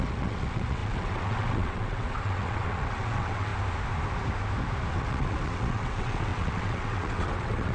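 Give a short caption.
Steady wind rushing over the microphone of a camera mounted on a road bike moving at race speed, with a low rumble of road noise underneath.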